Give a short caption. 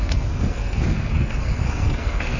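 Wind buffeting a GoPro's microphone on a mountain bike riding fast down a dirt trail, a heavy steady rumble.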